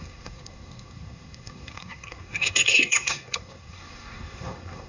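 A short cluster of sharp clicks and scraping, starting about two and a half seconds in and lasting about a second. It comes from the freshly separated 8700K heat spreader and CPU being handled and lifted out of the metal base of a Rockit 88 delid tool.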